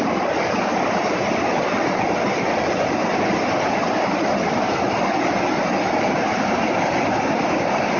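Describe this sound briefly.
A fast, shallow mountain river rushing over rocks and riffles.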